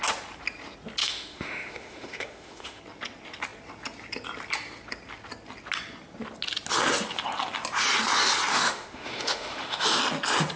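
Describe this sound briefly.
Close-up eating sounds: a man chewing and slurping mouthfuls of shredded vegetables, pork slices and rice, with scattered sharp clicks.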